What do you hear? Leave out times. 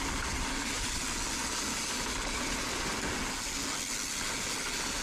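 Mountain bike descending a dirt trail: wind rushing over the camera microphone, with tyres rumbling over the dirt and the bike rattling over bumps.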